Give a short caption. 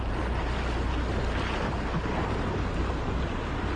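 Sea waves washing and breaking against a rocky shore in steady swells.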